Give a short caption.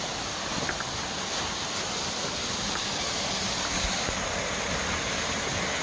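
A small waterfall and a rushing creek swollen by heavy rain: a steady hiss of falling and running water. It grows louder as the falls are approached.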